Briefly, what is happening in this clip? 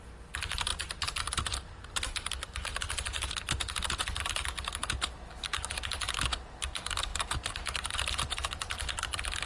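Rapid, continuous typing on a computer keyboard.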